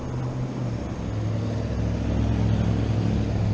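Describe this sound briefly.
Riding noise from a fat-tyre e-bike on pavement.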